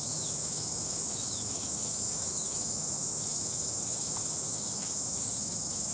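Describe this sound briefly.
Steady, high-pitched daytime insect chorus.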